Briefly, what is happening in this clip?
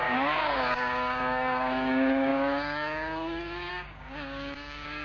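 Racing sidecar outfit's engine at full throttle, its pitch climbing through the gears with quick drops at the gear changes.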